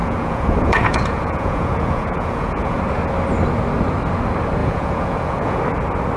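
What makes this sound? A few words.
softball bat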